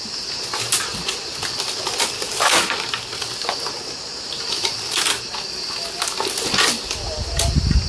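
A large woven bamboo mat panel being handled against a bamboo house wall: scattered dry clicks and knocks of bamboo, the loudest about two and a half seconds in, with a low rustling rumble starting past the halfway point.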